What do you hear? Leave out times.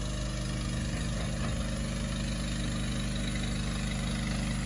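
Mitsubishi Fuso water tanker truck's diesel engine running steadily as the truck creeps along, with the rush of water spraying from its front nozzles onto the road.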